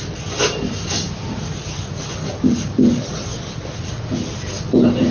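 Whiteboard marker writing on a whiteboard: a few faint, short squeaking and scratching strokes with pauses between them, the last one, about five seconds in, the strongest.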